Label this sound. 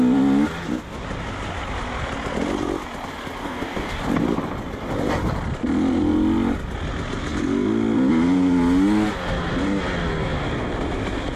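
motorcycle engine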